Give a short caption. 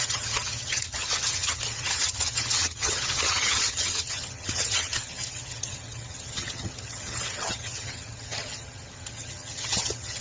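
Plastic packaging, bubble wrap and a plastic mailer bag, being crinkled and pulled apart by hand.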